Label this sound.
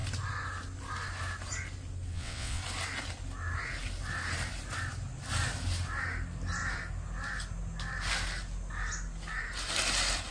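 bird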